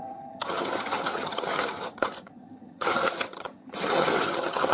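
Pieces of rough opal clattering and rattling against each other as a hand rummages through a pile of stones, in three spells of a second or so with short pauses between.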